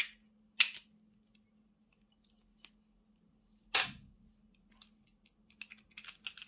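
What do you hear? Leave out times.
Metal parts of a Shimano Alfine 11 internal gear hub clicking and clinking as they are handled and picked apart with a small tool.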